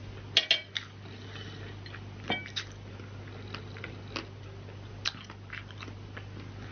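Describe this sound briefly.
Close-up chewing and biting of stir-fried egg noodles and rice, with a metal spoon and fork clicking and clinking against a ceramic plate. A steady low hum runs underneath.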